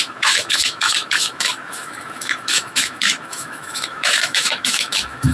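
A deck of tarot cards shuffled by hand: a run of quick, irregular card clicks, with a soft low thump a little past four and a half seconds in.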